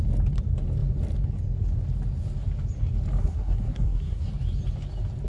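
Steady low rumble of the moving vehicle carrying the camera, with faint scattered clicks and rattles.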